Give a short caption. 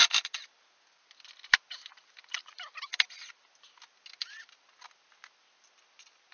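Irregular clicks, scrapes and rattles of hand tools and small parts being handled on a workbench while a Veteran Sherman electric unicycle is taken apart.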